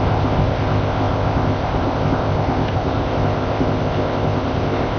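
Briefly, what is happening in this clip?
Class 25 diesel locomotive's Sulzer six-cylinder engine idling with a steady low throb, heard from the carriages behind it.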